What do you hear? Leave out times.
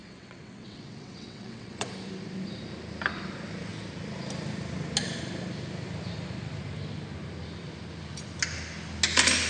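Steel hand tools clinking against the scooter's starter motor mounting as a socket wrench and extension are worked by hand.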